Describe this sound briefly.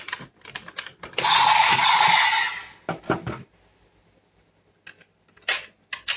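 Hard plastic clicking and clacking as parts are pulled from a DX Desire Driver toy belt.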